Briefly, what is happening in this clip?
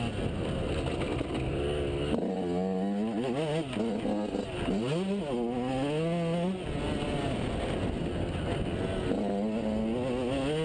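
Yamaha YZ125's 125 cc two-stroke single-cylinder engine, heard close up from on board, revving up and falling back again and again as the rider accelerates, shifts gear and rolls off the throttle.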